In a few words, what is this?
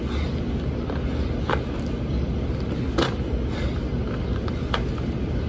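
footsteps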